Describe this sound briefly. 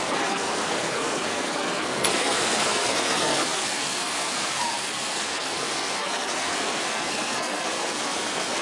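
Steady, dense rush of the Iguazú waterfalls and river in heavy flood.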